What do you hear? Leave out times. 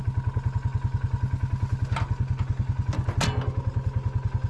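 Polaris Sportsman ATV engine running while plowing snow.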